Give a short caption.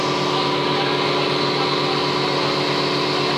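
Semi-automatic thermocol plate making machine running: a steady machine hum with several held tones over a fast, even low pulsing.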